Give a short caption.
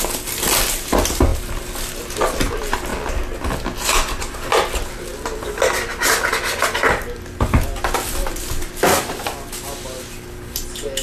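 Trading-card box packaging being torn open and crinkled.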